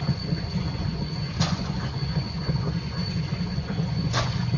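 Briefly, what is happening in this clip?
Pond water sloshing and splashing as something is rinsed by hand at the water's edge.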